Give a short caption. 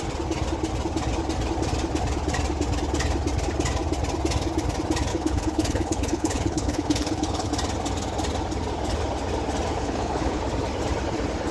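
BR Class 24 diesel locomotive moving slowly past at close range.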